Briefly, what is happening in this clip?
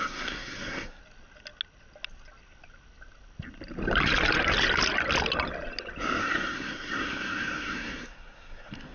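Scuba diver breathing through a regulator underwater.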